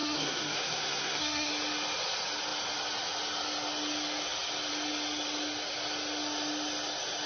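Four 4.5 kW air-cooled spindles of a four-head CNC router running while carving wood: a steady rushing noise with a steady whining tone through it.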